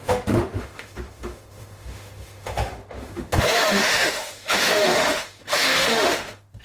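Kitchen knife chopping pumpkin peel on a plastic cutting board: a quick, irregular run of knocks. From about halfway, several louder bursts of a hissing sound with a wavering pitch come in and drown out the chopping.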